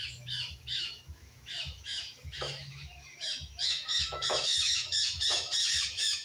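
Birds calling in quick, repeated high chirps and squawks over a low steady rumble.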